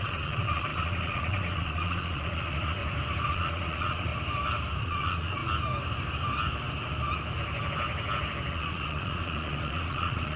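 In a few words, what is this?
frogs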